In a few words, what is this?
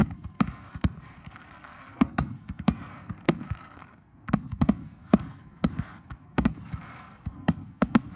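fireworks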